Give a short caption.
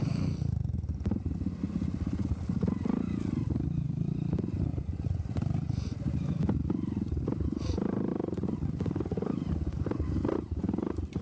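Off-road motorcycle engine running at low speed, its note rising and falling with the throttle, with frequent knocks and rattles as the bike bounces over loose rock.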